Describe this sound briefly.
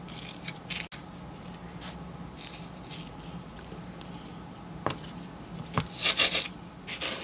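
Sticky sand-art card being handled: irregular crackly peeling and paper rustling as the backing film is worked off and the card is lifted and tipped to shed loose coloured sand.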